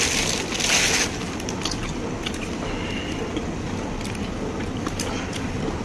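Steady background hum and hiss, with two short rustling hisses in about the first second and a few faint ticks.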